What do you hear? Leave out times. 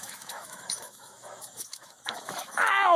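Two Great Dane puppies play-wrestling.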